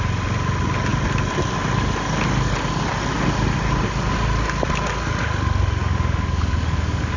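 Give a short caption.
Scooter engine running steadily during a ride, with wind rushing over the microphone and a steady high whine.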